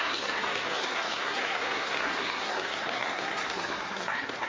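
Audience applauding in a hall, dying away near the end.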